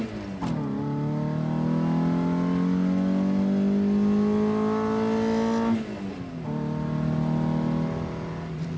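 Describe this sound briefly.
Car engine fed by a Weber 40 IDF twin-choke carburettor, with a straight-through exhaust.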